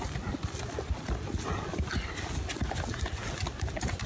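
Hoofbeats of a ridden Tennessee Walking Horse on soft grassy ground: a faint, irregular run of dull thuds.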